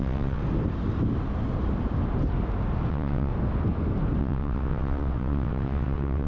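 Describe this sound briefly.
Steady wind buffeting the microphone of a suction-mounted action camera on a moving car, over the rumble of road and tyre noise.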